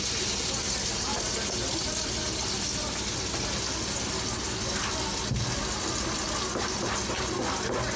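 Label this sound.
batter stirring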